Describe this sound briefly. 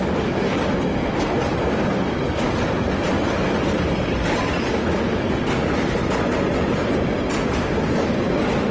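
Freight train's container wagons rolling past close by: a steady rumble of steel wheels on the rails, with clicks as the wheels cross rail joints.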